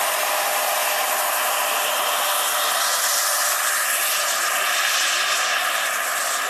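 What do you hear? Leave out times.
Scale model Agusta A109 helicopter with a PHT3 model gas turbine in flight: a steady, high turbine whine over the rush of the spinning rotor.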